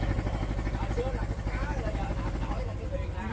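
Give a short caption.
Small wooden boat's engine running with a rapid, even beat.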